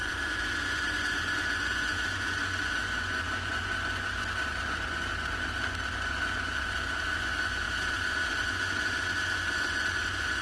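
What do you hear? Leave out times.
Light turbine helicopter in cruise flight, heard from inside the cockpit: a steady high turbine whine over a heavy low rumble, unchanging throughout.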